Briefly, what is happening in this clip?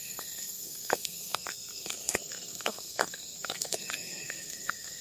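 Forest ambience of insects trilling steadily, with light scattered ticks and crackles like small footsteps on dry leaf litter.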